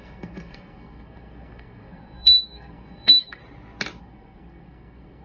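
Two short high-pitched beeps from a retail phone anti-theft alarm host's buzzer, a little under a second apart, then a sharp click.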